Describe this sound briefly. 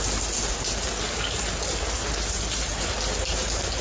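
Water from overhead sprinklers falling like rain onto shiitake mushroom logs and wet soil: a steady patter of drops with many small, sharp ticks scattered through it.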